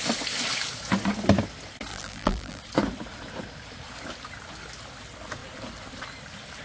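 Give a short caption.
Intermittent splashing and trickling water, with scattered sharp clicks and knocks of handling.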